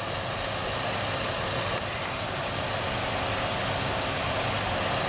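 2003 Dodge Ram 1500 engine idling with the air conditioning on maximum: a steady rushing noise over a low hum.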